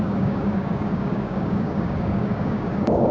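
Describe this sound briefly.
A steady engine-like drone with a high whine that holds.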